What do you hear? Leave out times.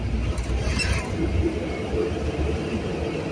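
Vehicle driving on a wet road, heard from inside the cab: a steady low rumble of engine and road noise.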